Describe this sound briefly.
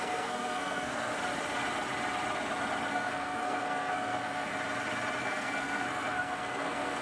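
Hockmeyer immersion mill running, its 10 HP explosion-proof motor driving the bead-filled milling head.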